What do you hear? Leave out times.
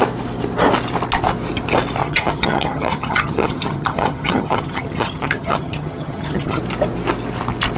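A person chewing soy-sauce-marinated raw swimming crab (ganjang gejang).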